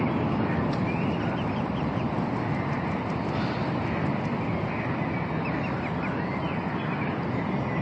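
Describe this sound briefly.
Mute swan cygnets peeping in many short, high chirps over a steady background rumble.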